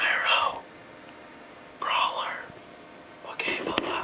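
A person whispering three short phrases, breathy and unvoiced.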